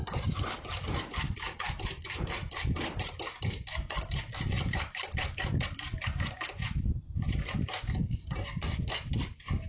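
A metal fork whisking a thick Milo and sugar mixture by hand in a ceramic bowl, clicking rapidly against the bowl at about five or six strokes a second, with two short pauses, one near the start and one about two-thirds of the way through.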